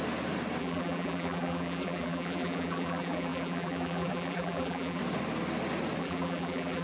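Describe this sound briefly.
Light aircraft's propeller engine running steadily, a constant drone with low humming tones heard from inside the cabin.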